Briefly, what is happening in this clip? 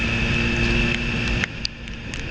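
Motorcycle engine under way at road speed, with rushing wind noise.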